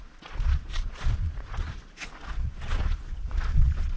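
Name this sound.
footsteps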